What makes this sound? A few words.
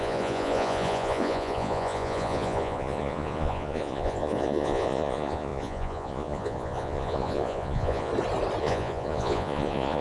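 water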